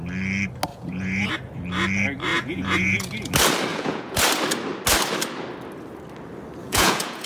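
A string of evenly spaced mallard-style quacks, then four shotgun shots: three in quick succession about halfway through and a fourth about two seconds later.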